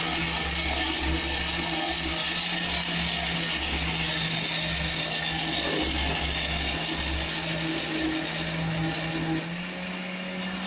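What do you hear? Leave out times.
Happymixx 950-watt blender motor switching on and running hard, chopping beetroot chunks in its jar.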